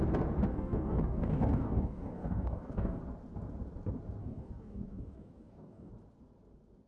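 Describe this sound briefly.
Two loud, deep crashes with long fading tails.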